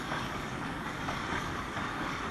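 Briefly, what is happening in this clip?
Loaded freight train of open-top wagons rolling past close by, with a steady rumble and wheels clicking over the rail joints.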